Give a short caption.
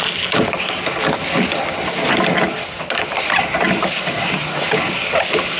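Hand-turned auger bit boring through a pine board.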